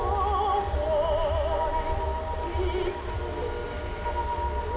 Gruta, Lithuania
in the park of soviet sculptures